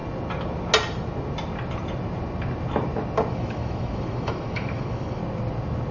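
A few scattered light metallic clicks and taps of a ratchet wrench on a 10 mm bolt as the battery tie-down is unbolted, the sharpest about half a second in, over steady background noise.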